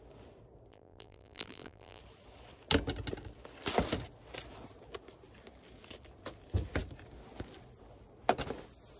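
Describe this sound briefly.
A plastic-wrapped meat tray being unwrapped and handled.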